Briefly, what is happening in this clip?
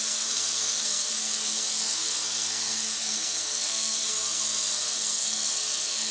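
Machining centre milling steel, with a steady high hiss throughout.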